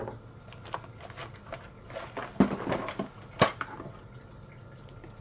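Hard plastic clicks and rattling of SDRAM memory sticks being handled at the motherboard's RAM slots, including the slot retaining clips, with two sharper clicks about two and a half and three and a half seconds in.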